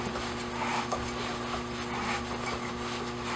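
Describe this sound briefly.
A 1/8-inch pipe tap being turned back and forth by hand in a tap wrench as it cuts threads in a vise-held part, giving faint scattered scraping and small clicks as the chips break. A steady low hum runs underneath.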